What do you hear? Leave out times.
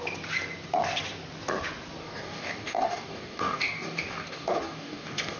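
Pickleball paddles striking a hard plastic pickleball back and forth in a rally.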